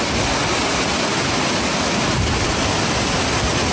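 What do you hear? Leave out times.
Steady rushing of a tall waterfall, an even hiss of falling water.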